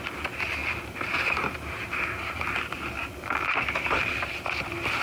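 Paper pages of a handmade junk journal being turned and handled by hand: soft rustling with small clicks, and one louder rustle about two-thirds through.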